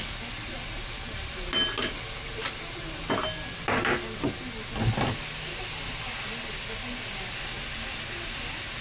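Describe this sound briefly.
Vegetables and seasoning sizzling in a stainless steel pan while a long-handled spoon stirs and clinks against the pan several times.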